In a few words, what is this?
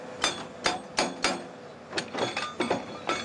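hydraulic hammer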